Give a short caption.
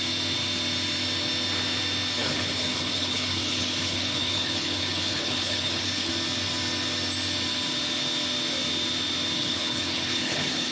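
4-axis CNC router's spindle running with a steady high-pitched whine as it drills holes into a curved plywood panel.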